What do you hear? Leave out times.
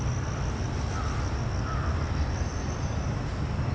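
Outdoor natural ambience.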